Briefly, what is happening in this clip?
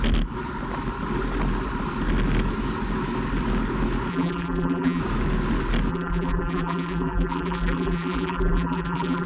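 Steady rush of wind and road noise on a bike-mounted camera's microphone while riding at about 40 km/h, with a few brief knocks.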